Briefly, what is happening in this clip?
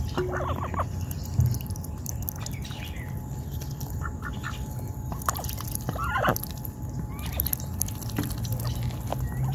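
A flock of domestic ducks foraging, with scattered short quacks and calls among clicking, wet bill sounds.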